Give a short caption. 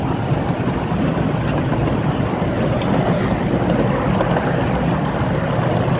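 A 10¼-inch gauge miniature steam train running along, heard from a riding carriage. Its wheels make a steady rumble on the rails, with a few faint clicks.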